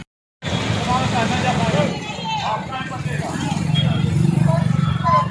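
People talking over the steady low hum of road vehicle engines, the engine hum louder in the second half. The sound drops out completely for a moment just after the start.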